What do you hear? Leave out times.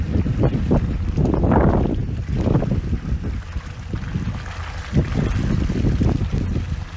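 Pickup truck creeping along a wet gravel and mud road: a steady low engine rumble with the tyres rolling over the gravel in uneven swells, and wind on the microphone.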